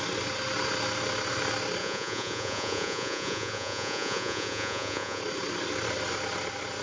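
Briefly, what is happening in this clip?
Electric hand mixer running steadily, its twin beaters whisking an egg white into froth in a stainless steel bowl.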